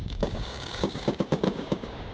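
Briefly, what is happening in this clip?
Professional aerial firework display.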